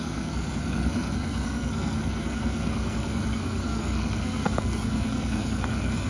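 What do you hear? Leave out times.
Ashok Leyland multi-axle truck's diesel engine idling steadily.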